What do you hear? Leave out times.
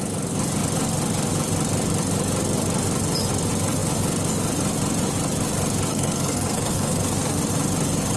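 Wall-mounted exhaust fan running noisily: a steady drone with a high hiss and several constant tones, unchanging throughout.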